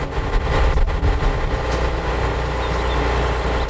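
Heavy tow truck's diesel engine running steadily at idle while its crane is worked.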